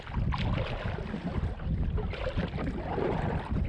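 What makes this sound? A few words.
kayak paddle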